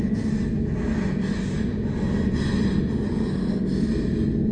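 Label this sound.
hum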